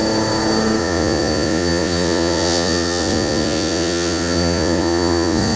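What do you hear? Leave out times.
4-inch Kennametal 7792 high feed mill roughing a ductile iron billet on a Heller CP 6000 machining centre. The cut gives a steady, multi-toned hum with a fine rapid rattle of the inserts striking the iron beneath it.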